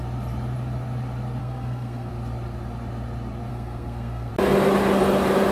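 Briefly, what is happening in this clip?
Komatsu D68ESS crawler dozer's diesel engine running at working speed.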